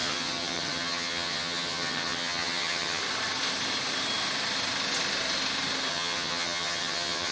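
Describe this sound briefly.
Steady mechanical whirr of a running theatre reel projector and the booth's machinery, unchanged throughout.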